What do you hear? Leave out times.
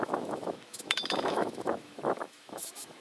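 Steel-backed brake pads clinking and knocking against a metal drain pan as they are wiped clean with a rag.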